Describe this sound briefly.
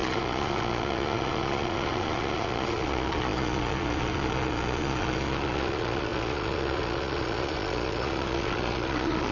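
Bobcat 863 skid steer's diesel engine starting and idling.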